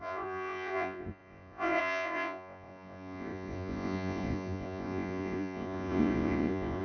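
Great Western Railway Class 800 IET sounding its horn twice as it approaches, a blast of about a second and then a shorter one. The train then passes close by at speed, a rumble and clatter of wheels on rail that grows louder.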